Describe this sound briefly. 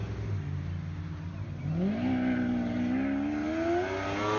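Lamborghini Aventador SV's V12 revving: a few light blips.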